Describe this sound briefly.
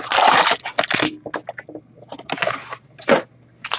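A small cardboard trading-card box being slit and torn open, in short irregular bursts of tearing and crackling.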